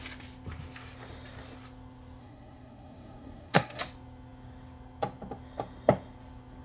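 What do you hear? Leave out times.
Handling sounds from an upside-down turntable during reassembly: scattered clicks and knocks of its plastic and metal parts.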